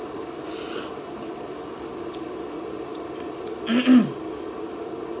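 A short vocal sound from a woman eating, a brief hum or throat noise about four seconds in. Before it come a quick breathy sniff near the start and a steady low room hum.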